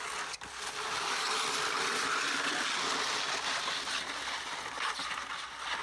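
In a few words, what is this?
sled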